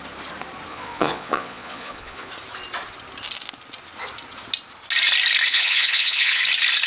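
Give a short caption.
A few clinks and knocks of pans and utensils.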